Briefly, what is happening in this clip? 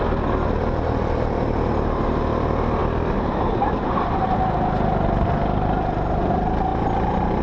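Go-kart engine running hard, heard from the driver's seat. Its high note rises and dips as the kart slows for corners and speeds up again, over a steady low rumble.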